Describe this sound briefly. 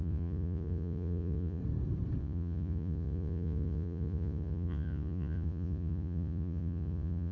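Airliner cabin noise on the descent into landing: a steady low rumble of jet engines and airflow, heard from a window seat over the wing.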